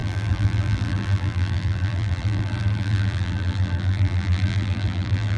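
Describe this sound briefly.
BNSF double-stack container train passing close by: a loud, continuous low rumble of wheels on rail.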